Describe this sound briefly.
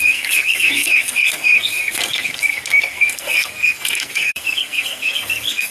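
Chickens on a farm, mostly chicks peeping rapidly and without pause in a dense chorus. Light clicks and taps of a machete working bamboo strips come through now and then.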